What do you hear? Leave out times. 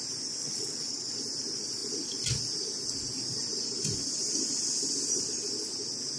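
Scattered sharp clicks and taps of a graphics card and its metal bracket being handled and pushed into a slot in a desktop computer case, over a steady hiss.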